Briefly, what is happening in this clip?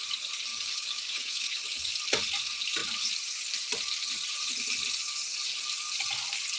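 Potato fries and breaded cutlets frying in hot oil: a steady sizzling hiss with scattered pops and crackles.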